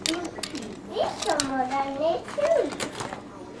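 A young child's voice, with light clicks and clinks of glass Christmas ornaments being handled in their cardboard tray, a few early on and more near the end.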